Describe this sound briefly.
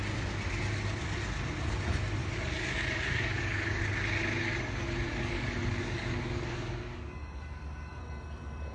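Metro-North diesel push-pull train pulling away and receding.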